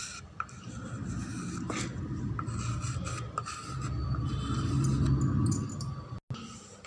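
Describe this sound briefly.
Ink-coloured chalk scratching and rubbing on a slate in many short, irregular strokes as letters are written.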